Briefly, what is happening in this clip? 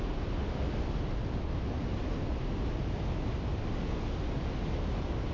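A car driving: steady road and tyre noise with a low rumble, unchanged in level throughout.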